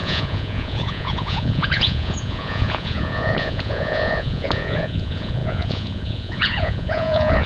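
Baby long-tailed macaque calling in short, pitched cries, two bouts of a second or so each, with a few sharp clicks in between.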